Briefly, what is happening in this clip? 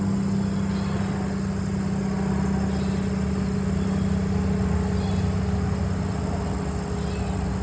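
Distant Cessna 402C twin piston-engine aircraft, a steady low drone of engines and propellers that fades slowly as the plane moves away high overhead. Insects buzz steadily in the background.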